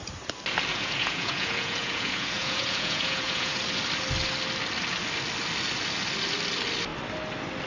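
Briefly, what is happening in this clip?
Meat sizzling on a hot grill pan.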